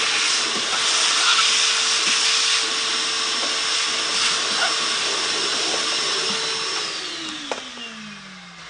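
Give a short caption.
Vacuum cleaner switched on, its motor spinning up at once and running steadily with a loud rush of air as the hose sucks dirt and debris out of the car's taillight recess.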